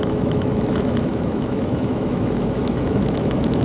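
Car cabin noise while driving: a steady low rumble of engine and tyres on the road. A few light clicks come in near the end.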